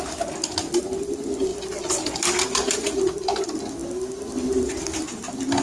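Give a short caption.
Domestic pigeons cooing.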